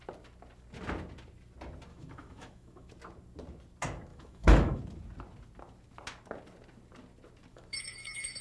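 Knocks and bumps of a plastic laundry basket being handled around a washing machine. The loudest sound is a single heavy thump about four and a half seconds in. Near the end a steady, bell-like ring sounds for about a second.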